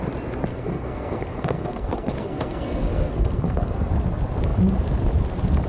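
Wind rumbling on the microphone aboard a small fishing boat at sea, with scattered knocks and clicks.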